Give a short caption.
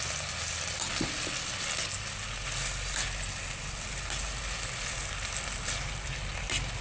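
Food frying and sizzling in a pan, a steady hiss, with about a dozen sharp knocks of a utensil against the pan as it is stirred.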